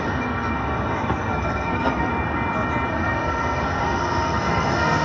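Train running past at speed and drawing away, a steady wash of rolling noise with a few thin, steady high tones ringing over it.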